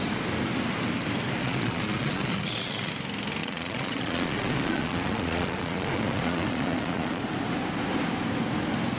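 Go-kart engines running steadily as karts lap the track: a continuous, even small-engine noise.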